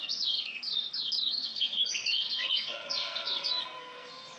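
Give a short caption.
Kecial kuning (Lombok yellow white-eye, a Zosterops) singing: fast runs of short, high, downward-sliding chirps, phrase after phrase with brief pauses between. This is the 'ciak' chatter played as a stimulant track to get kept kecial singing.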